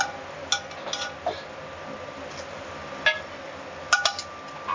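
A metal spoon clinking and scraping against a sauté pan as food is spooned out of it onto a plate. There are about eight sharp clinks, a few leaving a brief ringing tone, over a steady background hiss.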